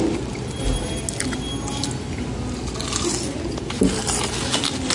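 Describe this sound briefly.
Close-up eating and food-handling sounds: crunching and chewing, and a hand rummaging through a cardboard box of fries and ketchup packets, giving scattered small crackles and clicks.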